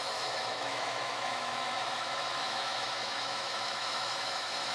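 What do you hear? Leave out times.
Small electric centrifugal pump running steadily, a whine over an even hiss, as it circulates water through a clear reservoir. Its control valve is opened to force the pump to cavitate, filling the water with fine air bubbles.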